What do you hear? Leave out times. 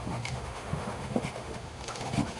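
Bull Mastiff panting while mouthing and nosing a rubber basketball, with irregular short knocks and clicks from the ball being bitten and pushed.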